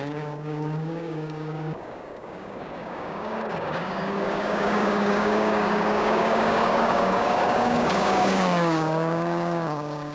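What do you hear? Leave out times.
World Rally Cars passing one after another on a gravel stage, three in turn with short dips between them. Each car's turbocharged four-cylinder engine runs hard, its pitch stepping down through a run of gear changes as it nears and goes by.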